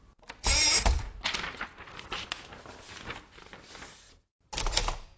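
Manual typewriter being loaded with paper: a sudden run of rapid ratcheting clicks about half a second in that trails off into softer mechanical clatter, then after a brief silent gap another short, noisy burst of handling near the end.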